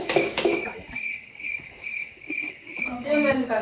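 A cricket chirping in an even rhythm, about four short high chirps a second.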